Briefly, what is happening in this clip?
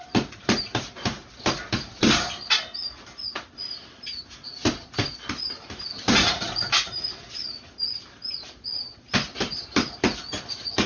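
Boxing-gloved punches thudding into a hanging punching bag in quick, irregular combinations, some strikes much louder than others.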